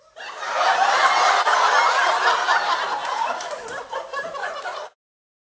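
Theatre audience laughing, swelling quickly and then tapering off before cutting off suddenly near the end.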